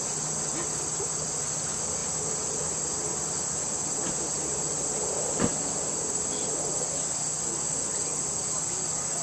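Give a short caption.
Steady chorus of field insects, a continuous high-pitched trill.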